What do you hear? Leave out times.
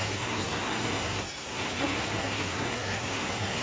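Conveyor line for tins running: a continuous, even rushing noise of belts and motors.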